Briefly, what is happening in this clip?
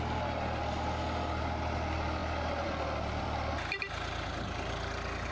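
Escort 355 tractor's diesel engine running steadily under load while pulling a tine cultivator through dry soil.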